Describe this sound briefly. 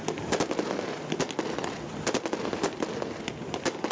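Aerial fireworks shells bursting in a dense, continuous run of bangs and crackles.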